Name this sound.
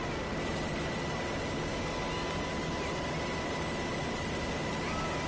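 cat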